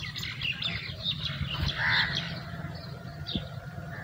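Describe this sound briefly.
Small birds chirping in short, scattered calls.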